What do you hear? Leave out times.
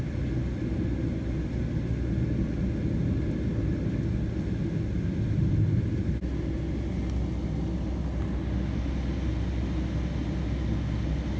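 Boeing 777-300ER's GE90-115B jet engines heard from inside the cabin.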